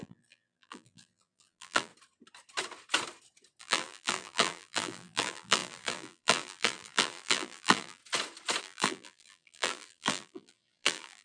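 Dry bamboo twigs and leaves crackling and snapping as they are pulled and broken by hand. The crisp cracks come in a fast, irregular run, sparse at first, then dense from about two seconds in.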